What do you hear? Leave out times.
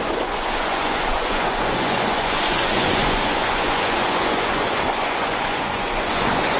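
Sea surf washing onto a beach in repeated swells, with wind rumbling on the microphone.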